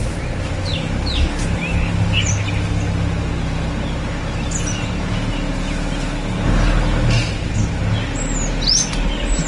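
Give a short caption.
Scattered short bird chirps and calls over a steady low background hum.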